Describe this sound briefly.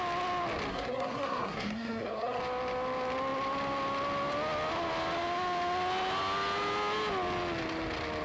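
Onboard sound of a dwarf car's motorcycle engine running hard at racing speed. Its revs dip and climb again several times as it goes through the turns.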